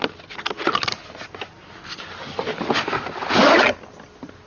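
Packaging of a socket set being opened by hand without a tool: a few small clicks and scrapes, then one loud tearing rip a little over three seconds in.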